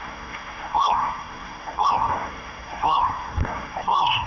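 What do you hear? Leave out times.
Barbet calling.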